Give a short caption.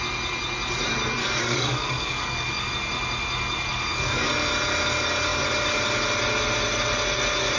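CNC wood lathe turning a wooden spindle: the machine's motors give a steady whine over the rush of the cutter shaving the spinning blank.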